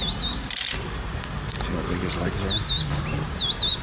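Outdoor bush ambience: a small bird gives a short high chirp call three times over a low steady rumble, with one brief sharp noise burst a little under a second in.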